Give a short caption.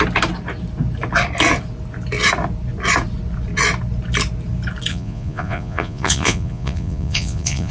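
Close-miked chewing of a mouthful of cheeseburger.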